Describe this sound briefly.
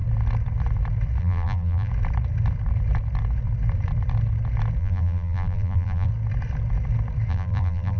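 Bicycle rolling along a gravel road: tyres crunching over loose gravel with many small rattles and ticks, under a steady heavy rumble of wind on the microphone.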